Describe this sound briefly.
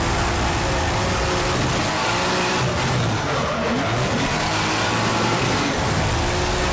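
Toyota 86-X drift car heard from inside the cabin, its engine revving up and down again and again through a run of drifts over the constant noise of tyres sliding and squealing.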